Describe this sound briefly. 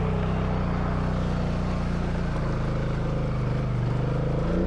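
2019 Polaris Sportsman 850 High Lifter ATV's 850 cc twin-cylinder engine pulling under load through deep muddy floodwater. It runs steady.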